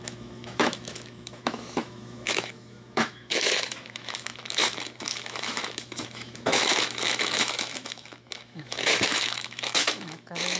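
Plastic grocery packaging crinkling and rustling as it is handled, with a few sharp clicks in the first three seconds and longer bursts of crinkling after that.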